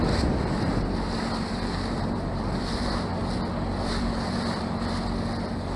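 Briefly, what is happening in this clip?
A sailing yacht's engine running steadily as a low hum, with wind buffeting the microphone and water washing past the hull.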